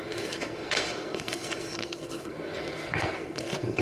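Hockey trading cards being handled by hand: faint rustling with a few light taps and clicks as cards are shuffled and set down, one sharper tap about a second in and two more near the end.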